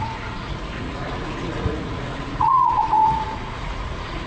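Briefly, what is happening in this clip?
Cross-bred zebra dove (perkutut krosing) cooing loudly.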